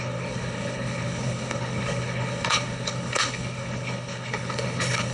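Cardboard-and-plastic packaging of a wall charger being handled while it is opened: two sharp clicks about two-thirds of a second apart, with a few fainter clicks, over a steady low hum.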